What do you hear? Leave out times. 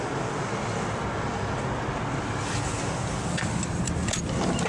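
Steady city street traffic noise.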